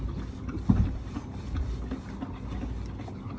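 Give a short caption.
Dogs panting steadily while wet, soapy fur is rubbed and scrubbed by hand.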